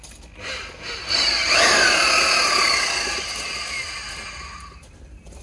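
Electric drill motor driving a reduction gearbox that turns a screw pile into the ground: a high motor whine that comes up about a second in, dips in pitch as it takes the load, then slowly fades away over the last couple of seconds.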